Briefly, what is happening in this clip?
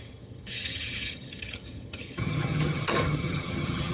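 Soft handling noises.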